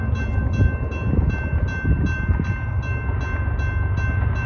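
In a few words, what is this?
train horn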